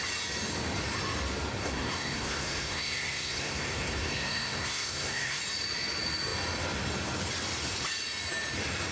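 Freight train of coal hopper cars rolling steadily past at close range: a continuous rumble of steel wheels on rail, with thin high wheel squeals that come and go.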